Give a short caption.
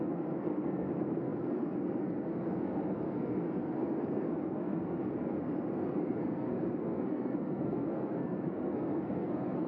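Steady cabin noise of a jet airliner at cruise, heard from inside the cabin: an even, unchanging mix of engine and airflow noise with its weight in the low-mid range.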